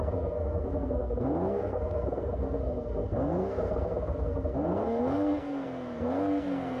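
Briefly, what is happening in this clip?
BMW N55 turbocharged straight-six revved over and over in quick blips, the pitch shooting up and sliding back down each time, with a couple of short breaks.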